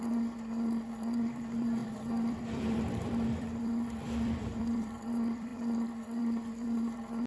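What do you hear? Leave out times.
Long 40 mm-shank boring bar cutting a bore in 4140 steel on a bed mill.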